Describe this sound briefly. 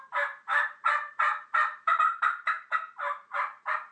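Mouth call blown to imitate a hen turkey.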